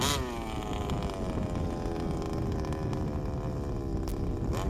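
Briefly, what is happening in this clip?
Small two-stroke petrol engine of a large-scale FG radio-controlled car running loud as it laps a dirt track, revving up and down with the throttle.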